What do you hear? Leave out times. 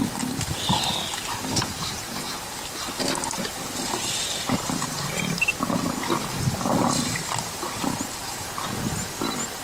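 Lions growling faintly and on and off, low rumbling snarls typical of a pride squabbling over a kill.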